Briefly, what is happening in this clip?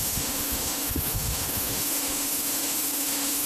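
Electric pressure washer running with the trigger held: the pump motor gives a steady hum under the hiss of the water jet blasting concrete. The pump runs only while the trigger is pulled.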